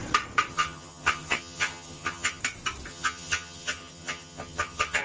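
Metal spatula scraping and clacking against a wok while tossing bean sprouts and noodles, in quick uneven strokes about three or four a second. A light frying sizzle runs beneath.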